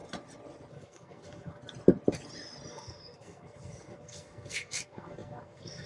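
Paper towel rubbing and scraping over opened Pacific oyster shells, faint, with two sharp knocks close together a little under two seconds in as shells are moved on the counter.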